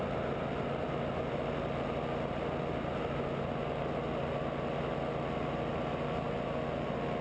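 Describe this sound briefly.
Silent Twin paramotor trike's engine and propeller running steadily in flight, a constant drone with even overtones.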